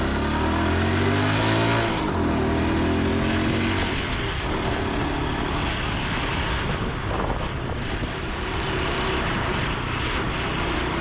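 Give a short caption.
Honda Super Cub C125's single-cylinder engine and exhaust while riding, over a steady rush of wind.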